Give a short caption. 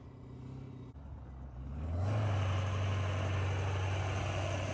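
Lifted diesel pickup trucks' engines revving and running, with rising pitch sweeps.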